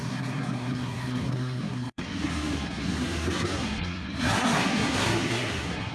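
Monster truck engine running and revving hard as the truck climbs a dirt ramp onto a crushed car, with a loud surge about four and a half seconds in. The sound cuts out for an instant about two seconds in.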